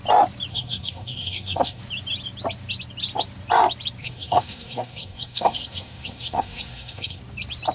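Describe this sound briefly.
Newly hatched chicks peeping almost without pause, a quick run of short high cheeps. A broody hen clucks among them now and then, her short lower calls the loudest sounds.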